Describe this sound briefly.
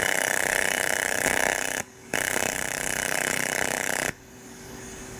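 TIG welding arc on aluminum buzzing loudly while filler rod is fed in to build up a hole in the bar.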